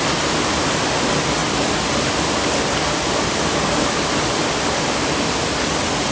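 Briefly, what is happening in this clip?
Water of a mountain valley stream running steadily: an even, unbroken rush.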